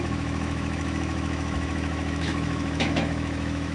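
Tractor engine idling steadily, an even low hum, with two brief faint high-pitched sounds a little past halfway.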